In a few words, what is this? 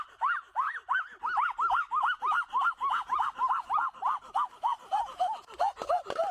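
human voice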